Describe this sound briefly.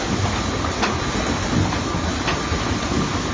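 Industrial three-head belt sanding machine running with plywood sheets passing through it: a steady rushing noise with scattered faint clicks and a faint steady whine.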